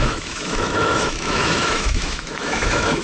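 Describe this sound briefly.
Mountain bike riding over a rough dirt trail: tyres on dirt and rock, and the bike rattling with irregular knocks over bumps.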